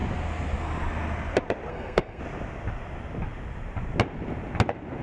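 Aerial fireworks shells bursting: a run of about seven sharp bangs at uneven intervals, over a steady rushing background noise.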